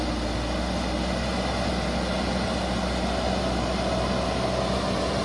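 A heavy engine running steadily: a loud, even, deep drone that does not change in speed.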